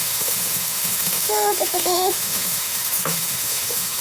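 Food sizzling as it fries in a metal pan over a wood fire, a steady hiss, with a single sharp knock about three seconds in.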